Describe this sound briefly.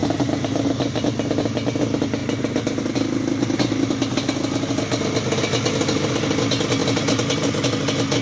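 Yamaha Banshee's twin-cylinder two-stroke engine idling steadily, with a light clatter over the note.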